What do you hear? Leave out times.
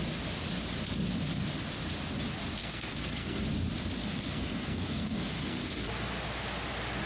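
Heavy hurricane rain and gusting wind, with low rumbling surges as gusts buffet the microphone.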